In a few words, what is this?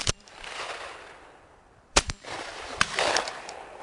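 shotgun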